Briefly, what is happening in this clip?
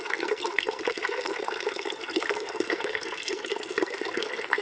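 Small fountain: a thin stream of water from a clay statue splashing steadily into a fish pond.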